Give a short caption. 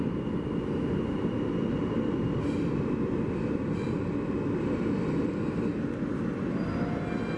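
New York City subway train running along the track: a steady, loud rumble and rattle of wheels and car.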